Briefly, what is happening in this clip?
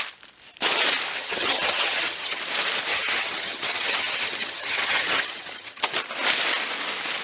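Dry teak leaves crackling and rustling as they are scooped up by hand and pushed into a woven basket.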